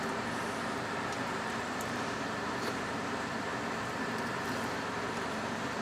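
Steady machine hum and hiss, like a fan or air-conditioning unit running, with a few faint ticks from the knife work.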